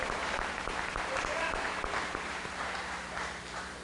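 Congregation applauding: a spread of hand claps that thins out and fades away over about three seconds.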